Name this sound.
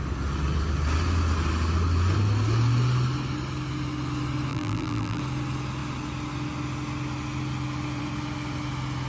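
tractor engine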